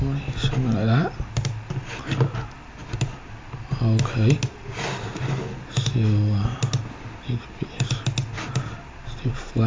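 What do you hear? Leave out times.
Computer keyboard typing and mouse clicks: scattered short, sharp key taps and clicks, irregularly spaced, some in quick runs.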